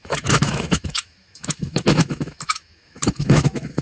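Utility knife blade slicing through carpet pile and backing in three short bursts of scratchy, crackling strokes, cutting out the damaged patch.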